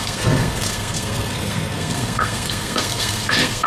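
Oil sizzling steadily in a nonstick frying pan as chopped garlic is fried until golden, with a wooden spatula stirring and scraping against the pan in short strokes, several of them in the second half.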